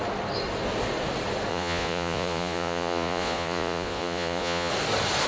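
Steady bubbling and rushing of water in a heavily aerated seafood display tank. Near the end it gets louder and more splashy as a gloved hand reaches into the water.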